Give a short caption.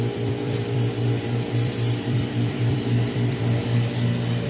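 Refrigerated chest display freezers humming: a steady low electrical hum with a slight regular flutter.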